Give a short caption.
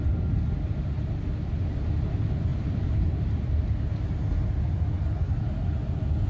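Inside a moving bus: a steady low rumble of engine and tyre-on-road noise, with a faint high whine that comes and goes.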